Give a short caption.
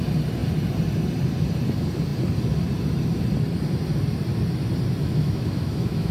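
Steady cabin noise inside the cockpit of a Cessna Citation XLS business jet on approach: a constant low rumble of airflow and its twin turbofan engines, without change.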